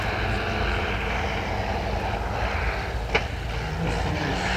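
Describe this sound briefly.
Piston engines of three WWI-type biplanes flying overhead in formation, a steady propeller drone.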